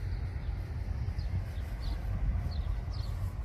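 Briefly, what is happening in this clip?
Outdoor garden ambience.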